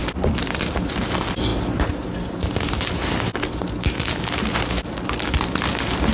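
Blocks of gym chalk crushed and crumbled in the hands, giving a rapid run of dry crunches and crackles as pieces break off into loose powder.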